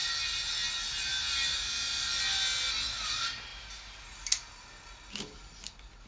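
Metal scraping as a cylindrical end piece is twisted and drawn out of a motorcycle's exhaust tip, running steadily for about three and a half seconds, followed by a few short clinks as metal parts are set down.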